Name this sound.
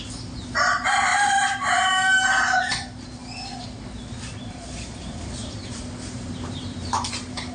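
rooster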